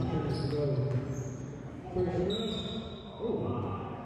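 A basketball dribbled on a hardwood gym floor, echoing in a large gym, with voices in the background and a brief high squeak a little past the middle.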